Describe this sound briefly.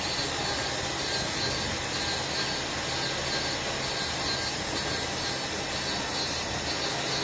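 CNC profile machining center's BT40 spindle milling a metal profile under flood coolant.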